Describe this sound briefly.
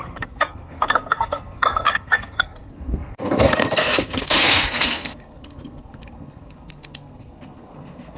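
Ceramic cups and dishes being handled, clinking and scraping against each other. The sound comes in four bursts with short quiet gaps between, and the third is a run of separate clinks.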